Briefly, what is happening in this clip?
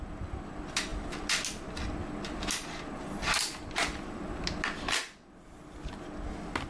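Plastic clicks, snaps and rattles of a Buzz Bee Double Shot toy foam-dart blaster being handled and loaded with darts.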